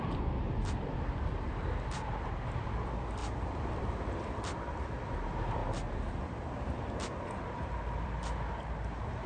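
Steady low rumble of wind on the microphone, with a sharp faint tick repeating evenly about every second and a quarter.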